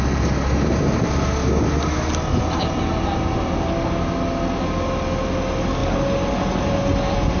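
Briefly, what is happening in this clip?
Crane engine running steadily.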